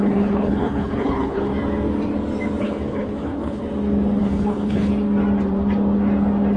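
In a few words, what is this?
forwarder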